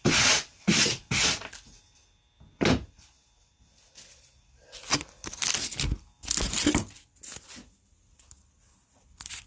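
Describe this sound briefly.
A hand brushing sawdust off a scroll-sawn quarter-inch Baltic birch plywood panel, in groups of short rough strokes.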